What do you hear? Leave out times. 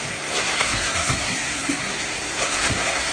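Tap water running steadily into a sink, with occasional small splashes and knocks from a French bulldog puppy's paws moving in the water.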